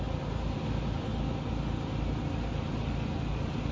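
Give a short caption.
Tour boat's engine running steadily, a low hum under an even hiss of wind and water as the boat cruises along the river.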